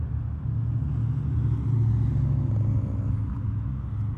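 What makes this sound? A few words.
rumble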